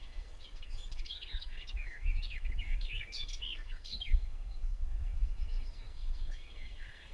Hondenstrandje bij Tjeukemeer - at the shore of Lake Tjeuke
Lake Tjeuke is the biggest lake in this province Fryslan. You can hear many birds, a passing airplane and (shortly) my dog Lola.
Fryslân, Nederland, 14 August 2012